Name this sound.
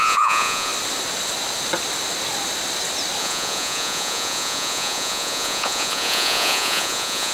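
junglefowl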